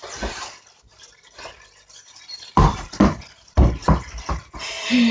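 A near-silent stretch, then about five sharp knocks in quick succession, roughly half a second apart.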